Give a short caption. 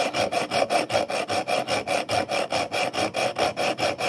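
Small hand hacksaw cutting through a thin metal tube in quick, even back-and-forth strokes.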